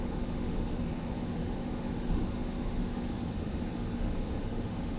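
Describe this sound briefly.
Interior of a Belkommunmash BKM 333 articulated trolleybus under way: a steady hum of the electric drive over road and body rumble.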